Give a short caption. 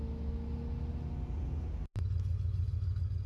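1971 Cadillac Coupe de Ville's 472 V8 heard from inside the cabin while accelerating.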